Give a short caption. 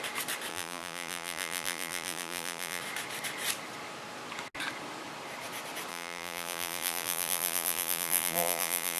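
Metal nail file rasping over a flour-built artificial nail extension in rapid back-and-forth strokes, shaping its surface, with a few brief pauses.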